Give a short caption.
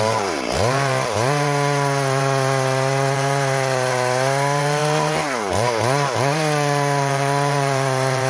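Stihl MS382 two-stroke chainsaw ripping lengthwise through a log at full throttle. The engine pitch dips sharply and recovers several times as the chain bogs under load in the cut.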